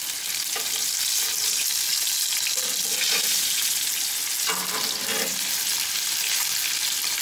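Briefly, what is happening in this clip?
Swai fillets sizzling and crackling steadily as they pan-fry in hot butter and oil, with occasional scrapes and taps of a spatula against the pan.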